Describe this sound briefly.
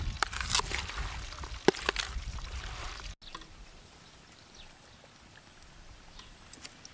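Hands tossing and squeezing shredded raw vegetables in a plastic bowl: crisp rustling and crunching with sharp crackles.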